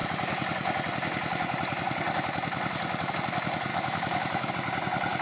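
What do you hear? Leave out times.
Walk-behind double-drum vibratory roller running steadily, its engine going at an even pace as it rolls over a crushed-stone track.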